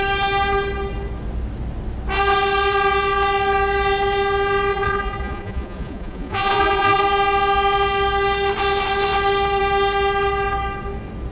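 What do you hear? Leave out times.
Ceremonial fanfare trumpets sounding long held notes on the same pitch, announcing the President's arrival.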